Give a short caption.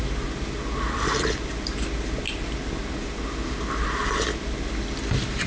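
A person slurping ramen broth straight from a plastic bowl.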